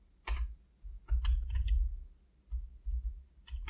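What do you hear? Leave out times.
Typing on a computer keyboard.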